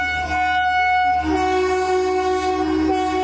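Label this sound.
train horn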